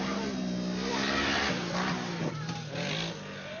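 A Polaris RZR side-by-side's engine running at high revs as it drives across the sand: a steady drone that drops in pitch about two and a half seconds in, with bursts of rushing hiss around the middle.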